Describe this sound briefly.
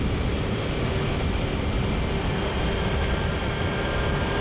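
Motorcycle under way at road speed: the engine runs steadily under a heavy rush of wind on the microphone.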